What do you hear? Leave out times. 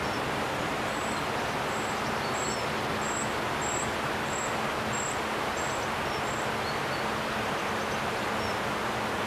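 Steady rustling hiss of the woodland background.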